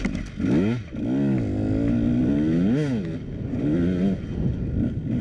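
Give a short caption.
KTM dirt bike engine revving up and down under constant throttle changes while riding off-road.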